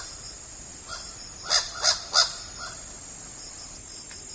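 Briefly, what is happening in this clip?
Long-billed crow (Corvus validus) calling: short, harsh calls at irregular intervals, given singly or in quick runs of two to five, over a steady high-pitched hiss.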